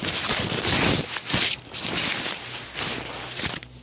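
Soundboard dust cover rustling and crinkling as it is folded up by hand, easing off near the end.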